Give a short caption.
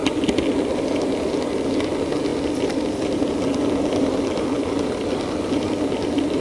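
Model diesel multiple unit running along the layout's track, heard from on board: a steady rumble with a few faint clicks as the wheels pass rail joints and pointwork.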